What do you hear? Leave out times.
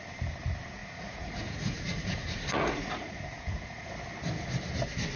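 Maxace Amber 2S folding knife slicing an orange into thin slices, the blade knocking on the cutting board as each cut goes through.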